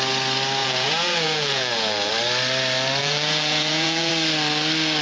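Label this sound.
chainsaw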